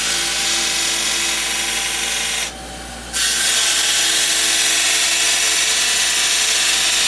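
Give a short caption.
Power sanding tool grinding down the edges of a Kydex holster to round them off.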